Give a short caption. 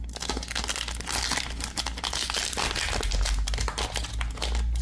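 Foil Pokémon booster pack wrapper being torn open by hand, crinkling and crackling.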